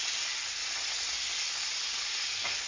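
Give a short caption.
Pieces of branzino fish sizzling steadily as they shallow-fry in hot oil in a frying pan. A spatula knocks and scrapes against the pan a few times as the pieces are turned.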